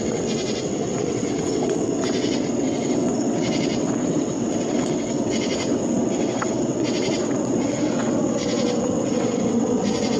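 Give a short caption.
Night insects chirping.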